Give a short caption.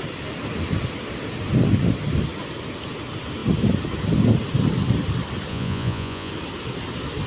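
Heavy jets of water from a row of big drainage pumps' outlet pipes gushing and crashing into a river, a steady loud rushing roar. Gusts of wind buffet the microphone several times.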